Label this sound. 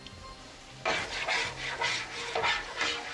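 stirring pan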